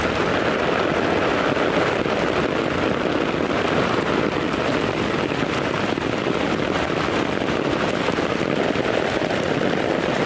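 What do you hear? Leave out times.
Heavy rain pouring down, a loud, steady, unbroken downpour.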